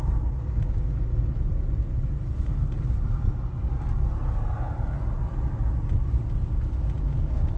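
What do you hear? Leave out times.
Car driving on a dirt road, heard from inside the cabin: a steady low rumble of tyres and engine.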